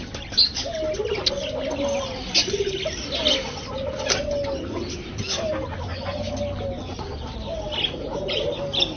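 Domestic pigeons cooing, a rising-and-falling call repeated about once a second, with occasional wing flapping and short sharp high chirps.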